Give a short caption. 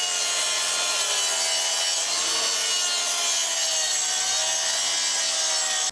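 Makita track saw running and cutting through a sheet of sealed plywood along its guide rail: a steady motor whine over the noise of the blade in the wood.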